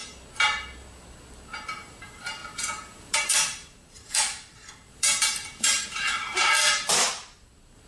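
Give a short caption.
Small metal utensils and tools clinking and tapping against each other, a plate and a glass tabletop.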